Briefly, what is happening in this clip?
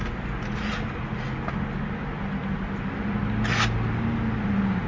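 Steady hum of a parked car running, heard from inside the cabin, with scattered light clicks of a plastic fork against a takeout container.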